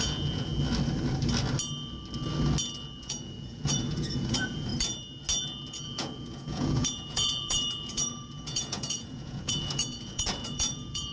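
Miniature park train running on its narrow-gauge track: sharp, irregular clicks and clinks over a low rumble. The small brass bell on the locomotive rings again and again, its clapper swinging as the engine rocks.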